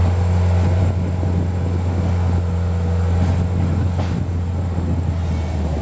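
Steady low drone of an idling vehicle engine, with a thin constant high whine above it.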